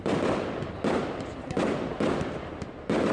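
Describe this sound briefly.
Fireworks display.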